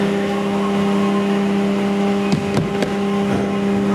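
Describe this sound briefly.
JSW 400-tonne hydraulic injection moulding machine running through its moulding cycle: a steady hum with scattered clanks, knocks and short bursts of hiss.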